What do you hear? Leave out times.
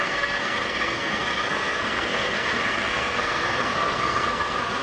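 Summit 24" x 120" engine lathe running under power: a steady mechanical whine and hum from the headstock and spindle, with no change in speed.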